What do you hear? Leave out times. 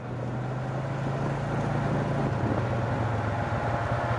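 Single-cylinder engine of a Polaris Sportsman 550 ATV running steadily at a low crawl.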